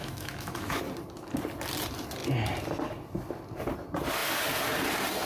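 Cardboard packaging of a boxed audio mixer being opened and handled: scattered knocks, taps and rustles of card and plastic, then a longer rustling scrape lasting about a second and a half near the end as the box is lifted off its contents.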